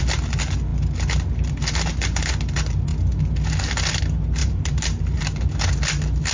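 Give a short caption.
3x3 speed cube being turned quickly by hand during a solve: a continuous stream of quick, irregular plastic clicks and clacks from its layers.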